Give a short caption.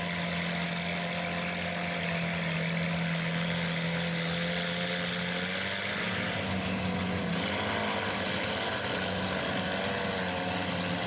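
Engine of a lifted, Suzuki Samurai-bodied mud truck running under load as it drives through deep mud, its revs holding, wavering and rising again, over a steady hiss.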